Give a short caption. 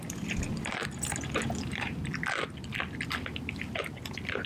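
Doberman chewing and crunching through a whole raw chicken, feathers and bones included: a steady run of wet chewing broken by frequent irregular sharp snaps and cracks.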